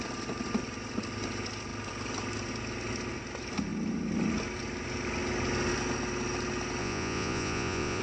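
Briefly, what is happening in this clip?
Engine running steadily to drive a large hydraulic log splitter as it forces a big log through the splitting wedge, with a few sharp cracks along the way.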